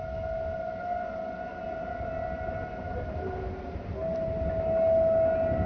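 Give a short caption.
Air horn of a CFR class 060-DA (LDE2100) diesel-electric locomotive sounding one long, steady blast.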